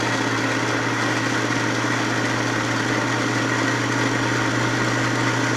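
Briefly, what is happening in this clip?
Ramtons 3-in-1 electric blender's motor running steadily, blending tomatoes in the jug.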